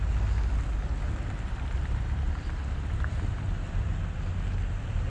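Cars driving past on a wet, slushy road: a steady hiss of tyres on the wet surface over a low rumble.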